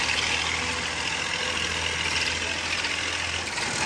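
Tractor's diesel engine running steadily at a low idle, its note rising as it speeds up near the end.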